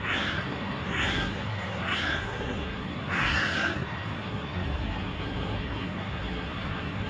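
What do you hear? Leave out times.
A crow calling.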